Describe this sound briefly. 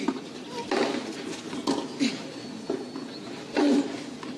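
Tennis ball being struck by rackets during a rally on a clay court.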